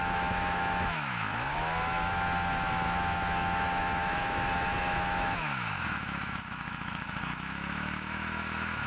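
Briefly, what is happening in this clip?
Honda GX25 four-stroke brush cutter engine idling.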